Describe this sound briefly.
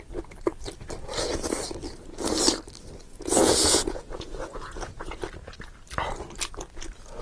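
Close-miked eating of long green chilli peppers coated in chilli powder and sesame seeds.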